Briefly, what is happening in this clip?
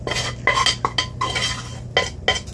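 A metal spoon scrapes and clinks against a saucepan as thick hot caramel is poured out onto popcorn in a roasting pan.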